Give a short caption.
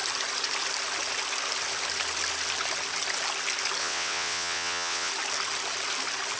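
Steady rush of running water like a stream, unchanging throughout, with two faint steady low tones humming underneath.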